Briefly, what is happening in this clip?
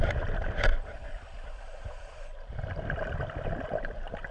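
Scuba breathing heard underwater through a regulator.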